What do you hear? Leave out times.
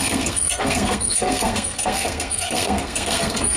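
Ratchet wrench and metal parts clicking, clinking and knocking inside a sheet-metal squirrel cage blower housing as bolts are worked loose during blower motor removal. Irregular sharp clicks throughout.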